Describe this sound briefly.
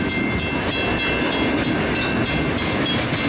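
Loaded stone-train hopper cars rolling past with wheel clatter and rumble, while a grade-crossing bell rings steadily.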